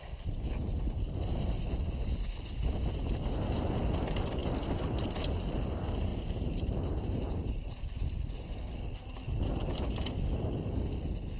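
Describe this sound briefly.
Mondraker Dune RR enduro mountain bike riding fast down a leaf-covered dirt singletrack: wind rushing over the microphone with tyre noise and rattling from the bike over the ground.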